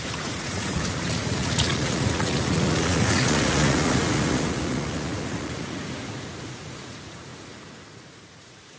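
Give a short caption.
Sea waves washing in.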